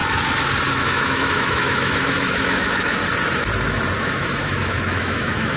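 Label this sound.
truck engine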